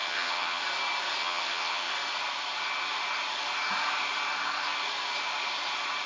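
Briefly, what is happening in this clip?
Steady whirring hiss with a few faint steady tones underneath, unchanging throughout.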